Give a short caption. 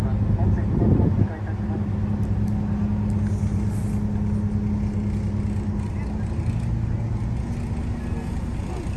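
A boat's engine running steadily, a constant low hum.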